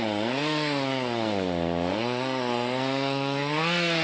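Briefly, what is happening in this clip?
Two-stroke chainsaw cutting wood.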